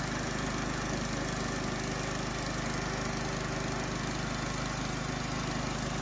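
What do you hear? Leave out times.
Clarke model 50 portable bandsaw mill running steadily under load, its engine driving the band blade through a white pine log.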